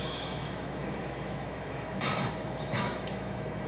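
Steel slotted ladle and tongs clanking against a steel kadai and plate as fried vadai are lifted out of the oil and set down: two sharp metal knocks, about two seconds in and a second later, and a lighter tap near the end.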